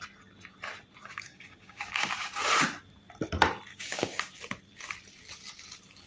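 A makeup palette in plastic bubble wrap being slid out of its cardboard box and handled: rustling and crinkling of packaging, loudest for about a second some two seconds in, with a few light clicks.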